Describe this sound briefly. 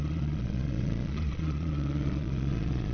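Kawasaki Vulcan 900 Classic's V-twin engine accelerating from the rider's seat.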